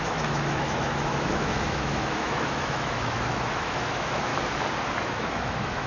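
Road traffic: cars and a van driving by, engines and tyre noise in a steady wash with a low engine hum.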